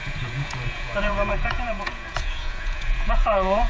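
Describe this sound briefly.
Rescue crew talking intermittently while working on a wrecked car.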